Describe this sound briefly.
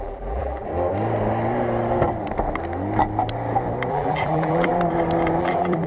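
Lada Niva's engine revving hard under load as the 4x4 pushes through tall grass up a slope.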